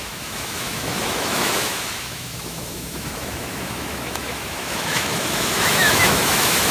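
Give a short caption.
Ocean surf breaking and washing up a sandy beach.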